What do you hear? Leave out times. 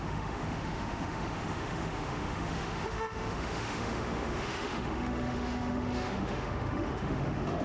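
Heavy diesel trucks driving past in traffic.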